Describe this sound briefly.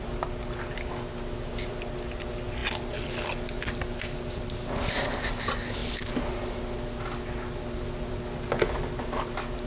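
Paper and plastic McDonald's food packaging being handled and opened, with crinkling and tearing in irregular bursts.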